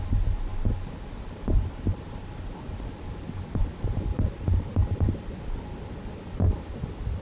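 Irregular low thumps and sharp knocks, some close together and one stronger near the end, over a steady low hum: handling bumps on a handheld camera carried through a shop.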